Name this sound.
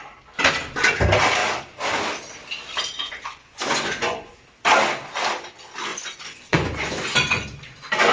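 shovel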